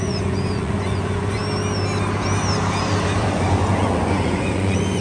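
Steady low machinery hum with a few even overtones, over the rush of a shallow creek running over stones, with short high chirping bird calls coming and going.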